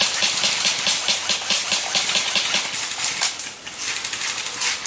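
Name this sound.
airsoft gun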